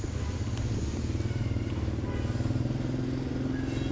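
Motorcycle engine running steadily, a low even hum.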